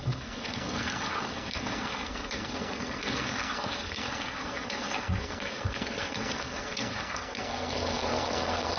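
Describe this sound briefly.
Chicken and vegetables sizzling in a pan as they are stirred, with sharp clicks of the wooden spatula against the pan.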